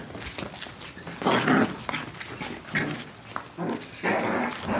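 Lhasa Apso puppies making small growls and whimpers in play, in several short bursts.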